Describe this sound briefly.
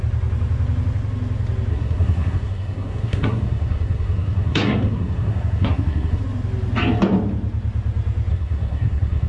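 Loader engine running steadily with a low, even throb, while the loader arms hook onto a bucket with several metal clanks.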